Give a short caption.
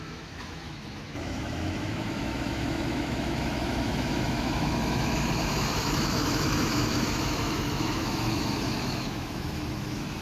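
City bus diesel engines running as buses move through a garage yard, the engine note rising as one pulls away.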